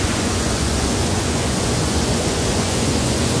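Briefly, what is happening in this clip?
Steady rush of water from a park fountain falling over rocks.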